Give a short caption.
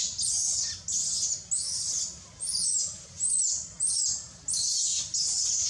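Baby macaque screaming in distress at its mother's bites.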